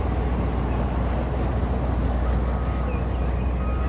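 Yamaha outboard motor running at low speed, a steady rumble as a center-console boat idles past close by.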